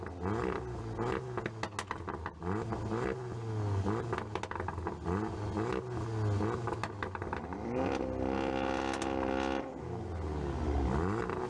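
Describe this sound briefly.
Seat Leon Cupra 300 and Remus-exhausted Audi S3 8V, both turbocharged 2.0-litre four-cylinders, revved hard at standstill again and again, the engine pitch climbing and dropping with each blip. Rapid pops and crackles from the exhausts come between the revs.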